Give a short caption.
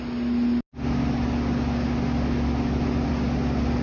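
Steady low hum over a faint hiss.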